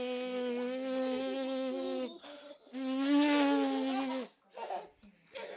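A person's voice imitating a bee's buzz: two long, steady buzzes, the second starting about two and a half seconds in.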